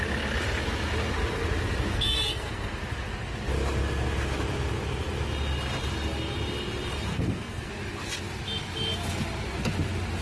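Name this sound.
traffic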